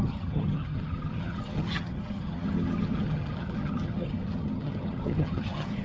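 Outboard motors idling steadily, a constant low hum, with wind buffeting the microphone.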